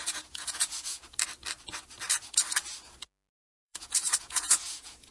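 Fountain pen's gold nib scratching faintly across paper in quick writing strokes, with a short pause a little past halfway as the nib lifts between words.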